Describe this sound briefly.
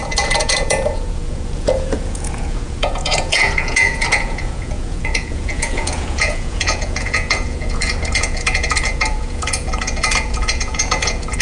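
Steel M8 cap-head screws being turned in by hand, finger tight, against a stainless flange: faint, irregular metallic ticks and light scraping.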